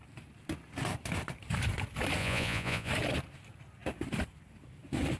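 Close, crinkly rustling and scraping in irregular bursts, busiest from about half a second in to past halfway, from a young elephant's hide brushing against the phone and its microphone.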